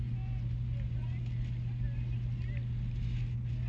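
A steady low hum throughout, with faint distant voices.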